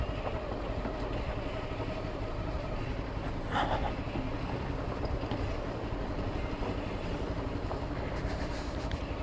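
Motorcycle engine running steadily under way, with a constant low rumble of wind and road noise on the microphone. A brief, sharper sound rises above it about three and a half seconds in.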